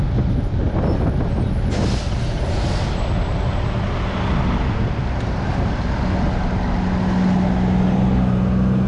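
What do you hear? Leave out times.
City street traffic heard from a moving bicycle, with steady wind and road noise.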